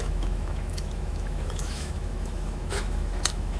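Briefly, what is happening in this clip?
A person chewing rice and curry eaten by hand, close to a clip-on microphone, with scattered sharp clicking mouth sounds over a steady low hum.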